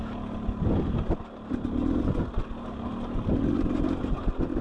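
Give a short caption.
2021 Husqvarna TE250i's 250 cc single-cylinder two-stroke engine under way on a dirt bike, revving up and falling back again and again as the throttle is worked.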